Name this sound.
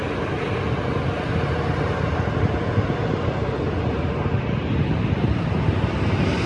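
vehicle rumble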